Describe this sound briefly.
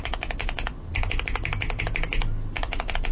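Fast repeated keystrokes on a mechanical keyboard: lubed linear switches, an Akko CS Jelly Black and a lubed and filmed Gateron Black, tapped in turn.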